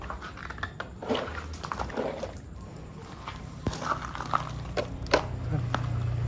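Scattered light clicks and short crunchy taps of small objects being handled, with a faint low hum coming up near the end.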